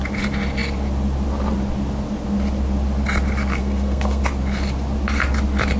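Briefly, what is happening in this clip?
Pressed eyeshadow being crushed and scraped out of its plastic palette pans with a plastic stick: irregular scratching and crumbling with sharp clicks of the stick against the pans, a few louder ones, over a steady low hum.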